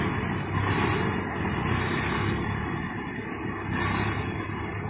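Diesel tractor engine running hard under load, its note swelling and easing several times as the tractor works in deep mud.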